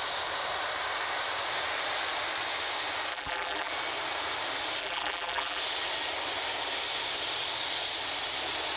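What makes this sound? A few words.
jet airliner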